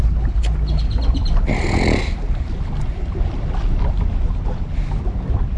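Low, steady rumble of wind buffeting the microphone on an open fishing boat. A few quick ticks come about a second in, then a short harsh rasp about two seconds in.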